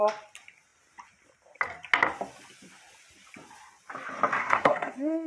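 Dishes and cutlery clinking at the table, with a few sharp clicks about two seconds in. About four seconds in, roughly a second of liquid pouring from a soda bottle into a glass.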